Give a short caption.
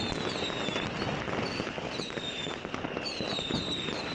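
Fireworks going off: a dense, continuous rattle of bangs and crackles.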